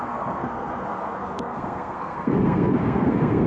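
Wind buffeting the microphone: a steady rush that turns louder and deeper about two-thirds of the way through. About halfway in comes a faint click, the putter striking the golf ball.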